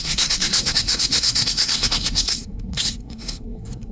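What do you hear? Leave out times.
A small folded piece of sandpaper rubbed back and forth by hand along a thin brass bangle.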